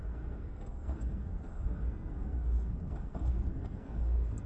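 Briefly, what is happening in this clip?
Land Rover Defender TD5's five-cylinder turbodiesel engine pulling at low speed over a rough dirt track, with frequent knocks and rattles as the vehicle bumps along.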